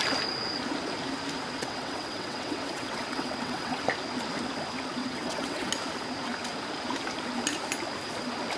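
Shallow rocky stream flowing and trickling steadily, with a few light splashes and knocks as hands work among the stones in the water.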